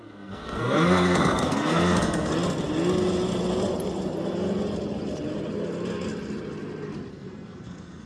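Snowmobile engine revving hard as it pulls away, its pitch rising and falling a few times, then running at a steadier high speed and fading as it moves off into the distance.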